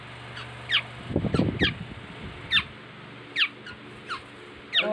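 A young black-naped oriole giving short, sharp, downward-sweeping call notes, repeated irregularly about once a second. Near the end a rising, wavering voice-like sound comes in.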